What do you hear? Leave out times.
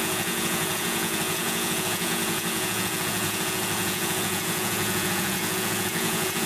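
1971 Yamaha CS200 two-stroke twin engine running steadily at idle.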